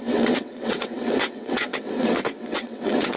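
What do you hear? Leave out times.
Tools being handled on a small engine.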